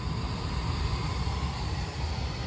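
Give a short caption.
Heavy ocean surf breaking over black lava rock: a steady rushing hiss of foam and spray over a deep rumble.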